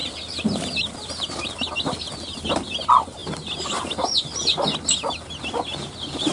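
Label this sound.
chickens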